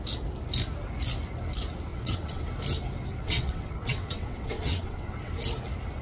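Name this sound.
ratchet wrench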